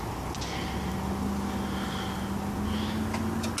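A faint steady low hum, then near the end the Ford Econoline ambulance's diesel engine starts suddenly and loudly on a cold start.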